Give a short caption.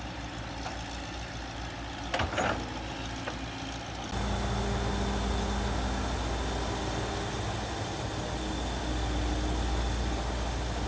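Heavy diesel machinery running steadily: a crawler excavator's engine.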